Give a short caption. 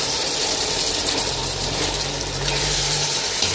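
Diced chicken breast and onion sizzling as they are sautéed in hot olive oil in a pot, stirred with a spatula.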